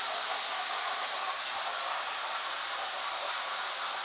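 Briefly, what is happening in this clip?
Plasma cutter torch blowing its post-flow air purge after the arc has gone out: a steady hiss that does not change.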